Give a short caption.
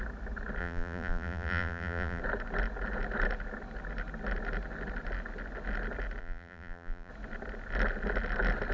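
City bus driving, its engine and road noise heard from the driver's seat.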